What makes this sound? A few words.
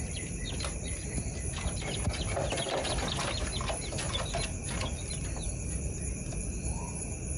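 monkey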